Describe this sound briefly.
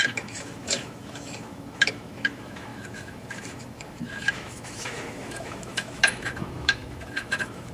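Small metal hardware clinking and clicking as a shim, washer and bolt are worked into a bump-stop bracket by hand. The clinks come irregularly, with a few sharper metallic taps among light rattles.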